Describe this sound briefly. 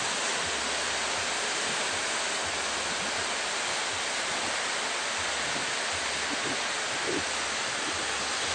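Rough surf breaking: a steady, unbroken rush of waves.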